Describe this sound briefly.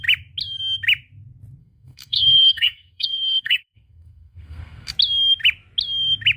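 A caged tailorbird (the 'prenjak kepala merah' of Indonesian bird keepers) singing in runs of two to four loud, sharp notes that each drop in pitch, with short pauses between runs.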